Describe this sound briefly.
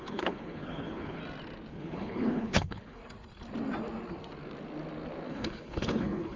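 Electric mountain bike rolling around an asphalt pump track: the tyres hum on the tarmac, swelling and easing with each roller, with several sharp knocks and clatters from the bike along the way.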